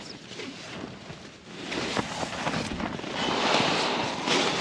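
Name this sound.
fabric rustling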